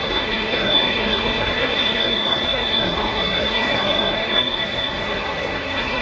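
Norfolk Southern open hopper cars rolling past on the rails in a steady, continuous rush of wheel and car noise, with a thin, steady high-pitched whine over it.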